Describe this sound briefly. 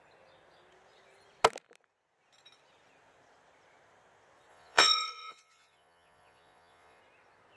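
Throwing knives hitting a wooden target round one at a time.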